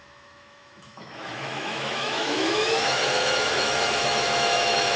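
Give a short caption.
Precision Matthews PM-1440GT lathe headstock running in H3 (980 RPM), driven by a Marathon E470 3 hp three-phase motor on a Hitachi WJ200 VFD. A whine rises in pitch as the VFD ramps the spindle up, holds steady.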